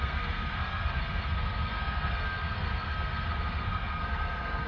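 Jet airliner engines running steadily: a constant low rumble with a steady high whine.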